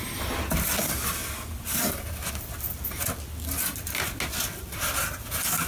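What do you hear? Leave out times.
A folded cardboard carrier being handled and opened, with a hardboard panel lifted out of it.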